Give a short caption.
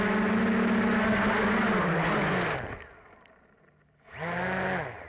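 Quadcopter's electric motors and propellers buzzing steadily, heard close from the onboard camera.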